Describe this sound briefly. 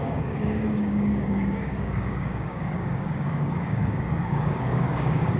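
Street traffic: a steady, low hum of bus and car engines with road noise as vehicles crawl past in slow traffic.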